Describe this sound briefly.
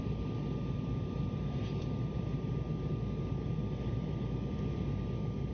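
Steady cabin noise of a jet airliner in flight, with engines and airflow making a constant low rumble and a thin steady whine above it.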